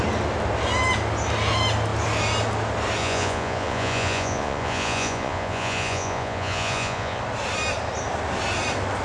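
White-tailed black cockatoos calling, with one short call repeated steadily about every two-thirds of a second: the begging of a young cockatoo being fed by an adult.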